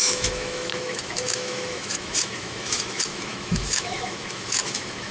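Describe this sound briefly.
A hollowed goldenrod gall and small bits of plant matter handled by hand, giving scattered light clicks and taps.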